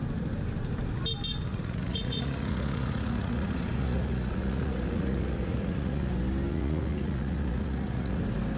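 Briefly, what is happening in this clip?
Motorcycle engine running through city traffic, its pitch rising and falling as it speeds up and slows, over a steady road and wind rumble.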